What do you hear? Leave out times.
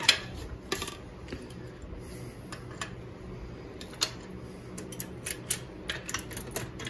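Hydraulic floor jack being set under an ATV's rear axle and pumped to lift it.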